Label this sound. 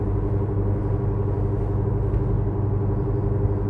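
machine hum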